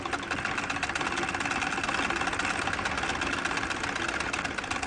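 Sewing machine running at speed: a rapid, even mechanical clatter, many beats a second, held steady.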